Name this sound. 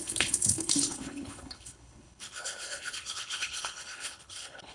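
sink tap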